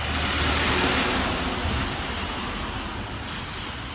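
A vehicle passing by, its tyre hiss swelling over the first second or two and then fading, over a steady low rumble of wind on the microphone.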